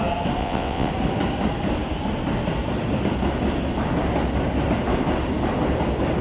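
Electric commuter train running past close alongside the platform, a steady rumble of wheels and motors on the rails.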